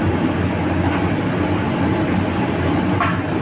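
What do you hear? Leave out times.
Stir-frying in a steel wok over a gas burner.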